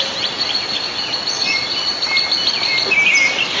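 Birds chirping and singing over steady outdoor background noise, with a thin, steady high-pitched whine that stops about three seconds in.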